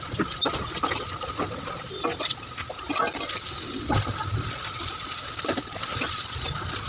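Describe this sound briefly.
Batter-coated curry leaves frying in shallow oil in a metal wok: faint, scattered crackles and pops, with a few clicks of a metal spatula against the pan.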